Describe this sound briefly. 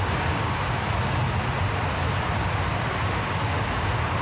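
MTR M-Train electric multiple unit running through an underground station without stopping, heard through the platform screen doors.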